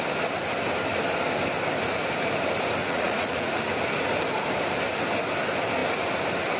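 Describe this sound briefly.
Heavy rain falling on a corrugated metal roof.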